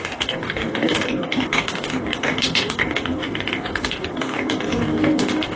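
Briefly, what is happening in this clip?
Steady, fast typing on a Tofu60 60% mechanical keyboard, o-ring mounted, with lubed and filmed Gateron CJ linear switches.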